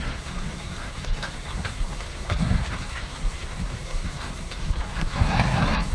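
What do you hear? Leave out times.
Running shoes of marathon runners slapping the asphalt as they pass, a quick irregular patter of footfalls over a low rumble.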